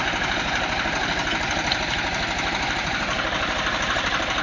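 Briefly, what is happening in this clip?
Swaraj 735FE tractor's three-cylinder diesel engine running steadily with a fast low chug, as the tractor, its rear wheels dug into soft sand, works to pull a loaded sand trailer free.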